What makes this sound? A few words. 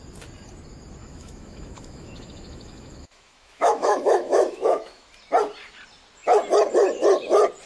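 dog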